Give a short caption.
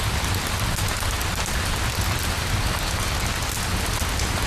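Steady rain falling on a surface, an even hiss with scattered sharp ticks and a low rumble underneath.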